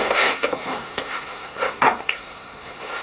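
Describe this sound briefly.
Long, thin wooden rolling pin (oklava) rolling thin dough on a floured wooden board.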